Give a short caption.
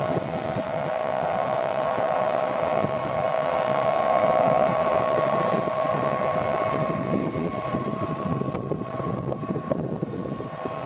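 Liquid oxygen loading into a cryogenic tanker trailer.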